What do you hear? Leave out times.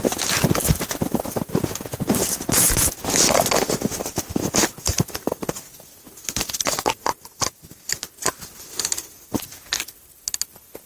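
Footsteps crunching in snow in an uneven walking rhythm.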